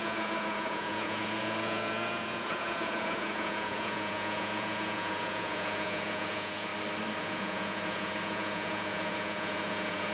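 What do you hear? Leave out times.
Motorcycle engine running at a steady cruising speed over a constant rush of wind and road noise.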